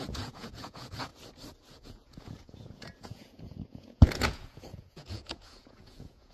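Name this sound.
hand saw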